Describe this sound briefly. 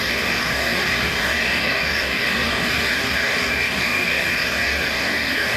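Airliner turbofan engine running, a steady jet roar with several high whine tones that rise slowly in pitch.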